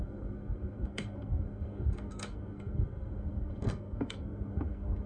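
About half a dozen sharp little clicks and taps, scattered and irregular: a tool and fingers working the plastic stick gimbal and its spring inside an opened RC transmitter. A faint steady hum lies underneath.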